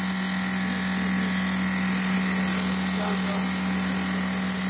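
Richpeace 360° rotating-head automatic sewing machine stitching a quilting pattern through heavy winter-jacket material. It gives a steady, even machine hum with a high hiss over it.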